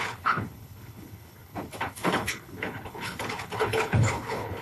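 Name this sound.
stir stick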